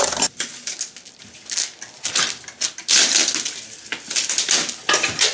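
Hand tool prying and scraping at the old wooden frame and wire mesh of a cellar window: a run of irregular scrapes, knocks and clicks.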